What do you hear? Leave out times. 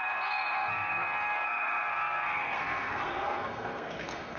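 Basketball bouncing on a hardwood gym floor during play.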